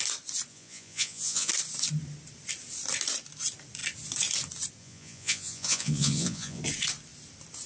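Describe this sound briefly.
Tarot cards being dealt one after another onto a cloth-covered table.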